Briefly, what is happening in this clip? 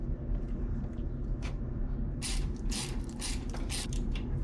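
Hand ratchet clicking in short, irregular runs as the bottom bolt of a RockShox Zeb fork's lower leg is turned in and snugged, over a steady low hum.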